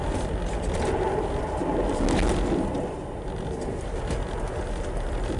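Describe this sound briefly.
A car driving: steady engine and road noise, with scattered light clicks and knocks.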